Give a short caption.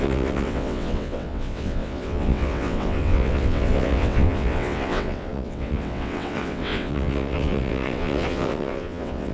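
Wind buffeting the microphone and a mountain bike's tyres rumbling over a fast trail descent, with brief knocks and rattles from the bike over rough ground.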